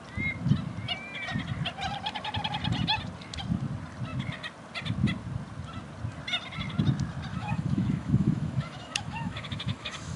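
Domestic greylag-type goose giving repeated short honks.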